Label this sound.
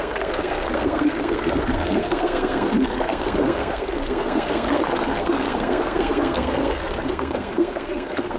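river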